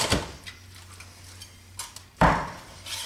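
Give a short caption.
Meat cleaver chopping through a raw whole chicken's breastbone and backbone on a wooden cutting board: irregular sharp chops and knocks.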